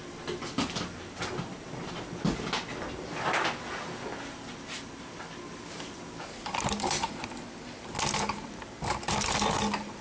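Handling noise in a kitchen: scattered knocks and clicks, then dense clusters of clatter and rustling in the second half.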